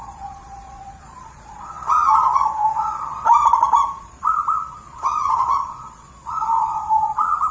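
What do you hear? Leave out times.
Zebra dove (perkutut) singing in its cage: repeated cooing phrases of several quick notes, with short pauses between phrases.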